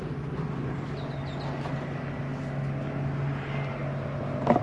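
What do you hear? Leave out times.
Calico cat purring steadily, right against the microphone.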